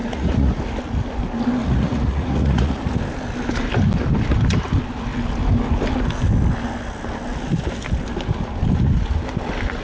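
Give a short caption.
Mountain bike riding over a dirt trail: wind buffeting the microphone, with low rumble from the tyres and frequent sharp clicks and rattles from the bike over bumps.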